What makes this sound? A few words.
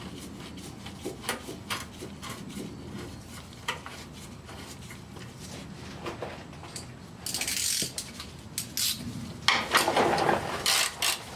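ratchet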